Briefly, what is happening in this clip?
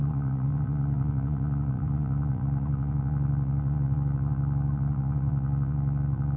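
BMW G82 M4's twin-turbo S58 inline-six cold-starting through its stock exhaust with the valves open: a brief crank.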